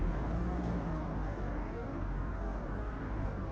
Berlin: Vermessungspunkt Maybachufer / Bürknerstraße - Klangvermessung Kreuzkölln ::: 30.11.2011 ::: 16:24
Berlin, Germany, 30 November 2011, 16:24